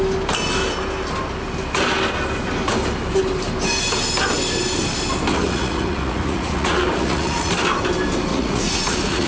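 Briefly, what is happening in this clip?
Class 03 diesel shunter D2112 running as it hauls a train of empty wagons, with wheels clicking over the rail joints and high wheel squeal coming and going.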